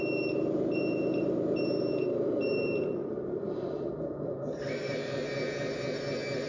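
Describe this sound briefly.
1:14 scale RC skid steer's engine sound revving and dropping as its bucket tips gravel.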